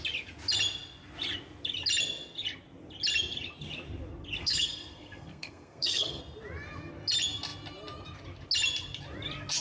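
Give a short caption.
Pet budgerigars chirping.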